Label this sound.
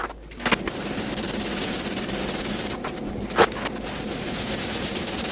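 paint roller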